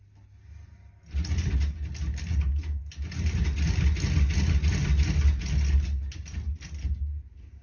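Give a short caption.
Outsole stitching machine sewing a new leather sole onto a shoe: a low motor hum under fast rhythmic mechanical clatter that stops and starts several times.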